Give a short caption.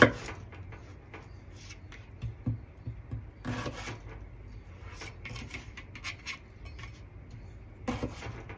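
Chef's knife dicing cucumber on a cutting board.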